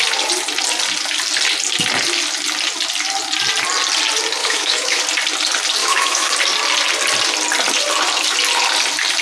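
Egg-coated chicken drumsticks deep-frying in hot oil: a steady, hissing sizzle of bubbling oil, while the pieces are turned in the pan with a slotted spatula.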